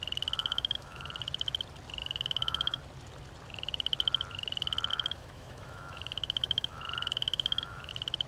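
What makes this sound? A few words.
frog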